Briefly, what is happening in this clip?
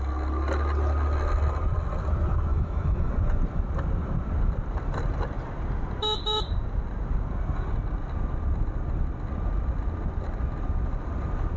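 Motorcycle on the move, its engine and the wind rush running steadily.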